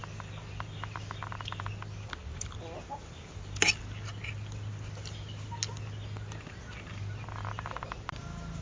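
Chickens clucking in the background over a steady low hum, with runs of quick clicks. About three and a half seconds in, a metal spoon clinks sharply against a ceramic plate of food.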